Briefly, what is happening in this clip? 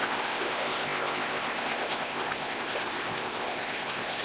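Shallow mountain creek rushing over rocks.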